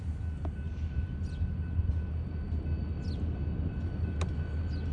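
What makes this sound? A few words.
train horn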